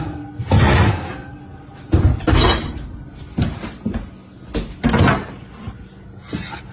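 A series of clunks and knocks of metal cake pans being handled and set down on a wire cooling rack, the loudest about two seconds in.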